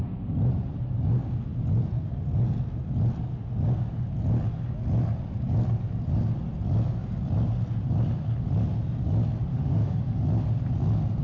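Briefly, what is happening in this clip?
Power-boat engines running as a steady low drone.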